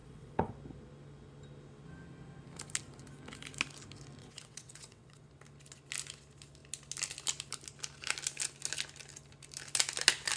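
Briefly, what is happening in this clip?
A chocolate bar's wrapper crinkling and tearing in several bouts as the bar is unwrapped, with sharp snaps as pieces are broken off and dropped clinking into a glass measuring jug.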